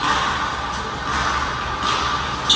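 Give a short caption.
Basketball being dribbled on a hardwood gym floor, with a few short high sneaker squeaks.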